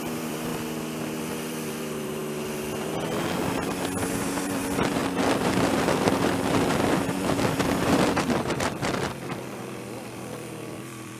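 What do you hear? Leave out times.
Honda motorcycle's engine running while riding, with wind rush.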